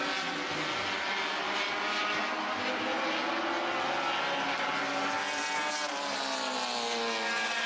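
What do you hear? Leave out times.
Several four-cylinder dash-series race cars running at speed on a paved oval. Their engines rise and fall in pitch without pause as they pass and accelerate off the turns.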